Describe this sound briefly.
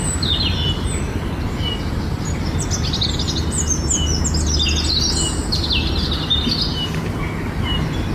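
Several birds chirping and trilling in short, overlapping calls, over a faint steady low rumble of outdoor background noise.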